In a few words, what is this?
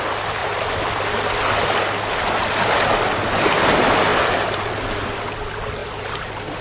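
ship's wake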